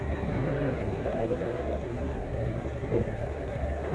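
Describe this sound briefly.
Motorcycle engine running while the bike rolls along slowly, with steady road and traffic noise and a few short knocks.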